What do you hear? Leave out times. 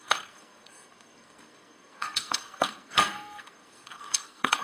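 Emdeko model 115-A 6½-inch wind-up heat-detector fire bell: scattered knocks and clicks as the bell is handled.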